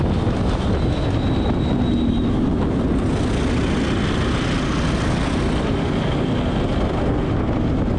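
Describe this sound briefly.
A racing go-kart's engine runs steadily, heard from the kart's onboard camera, with a constant rush of wind and track noise over it.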